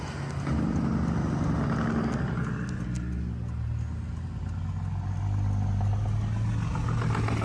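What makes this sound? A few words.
car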